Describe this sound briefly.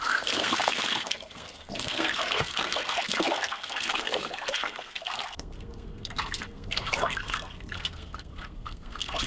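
Water splashing and sloshing in a metal basin as whole crucian carp are washed and rubbed clean by hand, in irregular swishes and drips.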